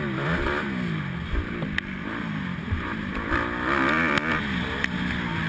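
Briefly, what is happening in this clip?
Honda 250R motocross bike engine at racing speed, its revs rising and falling again and again as the rider accelerates, shifts and backs off for turns, over a steady rush of noise.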